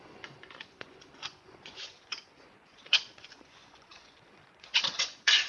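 Metal cot leg frame clicking and scraping as it is worked into the holes of the cot's side rail: scattered faint clicks, then a louder run of scraping clatter about four and a half seconds in.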